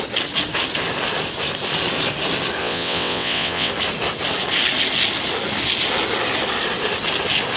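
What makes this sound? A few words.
water spray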